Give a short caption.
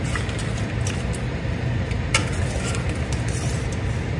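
Metal ladle stirring a thin, watery vegetable kurma in a pressure cooker: soft wet swishing with light clinks of the ladle against the pot.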